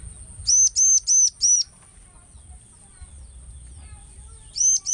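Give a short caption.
Bar-winged prinia (ciblek) calling.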